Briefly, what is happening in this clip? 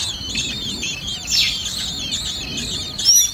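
Common blackbird nestlings begging in the nest: several chicks giving a dense, continuous high-pitched cheeping.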